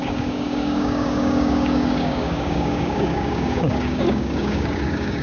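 A motor vehicle's engine running steadily, a low even hum. About four seconds in there is a brief, sharp rising sound.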